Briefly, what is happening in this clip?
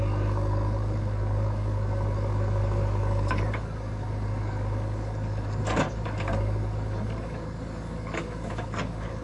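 JCB 3DX backhoe loader's diesel engine running steadily while the backhoe arm digs.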